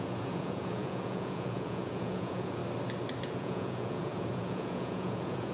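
Steady hum and rush of a kitchen exhaust fan, unchanging throughout, with a couple of faint clicks about halfway through.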